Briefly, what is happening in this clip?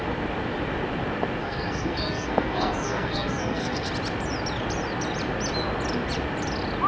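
Japanese white-eye singing.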